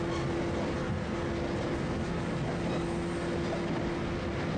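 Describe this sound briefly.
JR West 117 series electric train running at speed, heard from inside: steady rail and running noise with the hum of its resistance-controlled MT54 traction motors and gearing.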